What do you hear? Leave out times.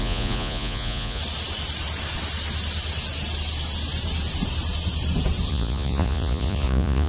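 Indian Railways ICF passenger coach running along the track, heard from its open doorway: a steady low rumble of wheels on the rails and wind.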